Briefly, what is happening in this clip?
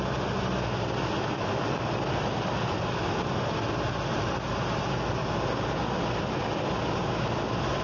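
Cabin sound of a Piper PA-28-161 Warrior on a power-off approach: the four-cylinder Lycoming engine idling with the propeller turning, under a steady rush of airflow over the cockpit.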